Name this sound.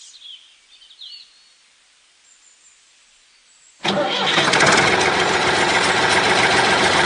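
motor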